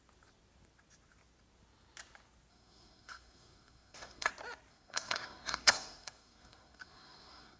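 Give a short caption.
Scattered light metal clicks and ticks of a hex key turning the screws of a Barkbusters VPS aluminium bracket clamp on a motorcycle handlebar, snugging the screws down. The clicks come irregularly.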